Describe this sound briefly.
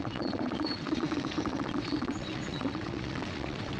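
Rain pattering, with clusters of close, sharp drop taps right at the microphone, over a steady low hum.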